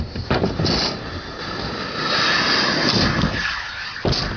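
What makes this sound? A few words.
skate wheels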